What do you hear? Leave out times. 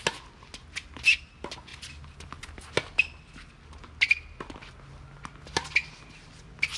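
Tennis rally on a hard court.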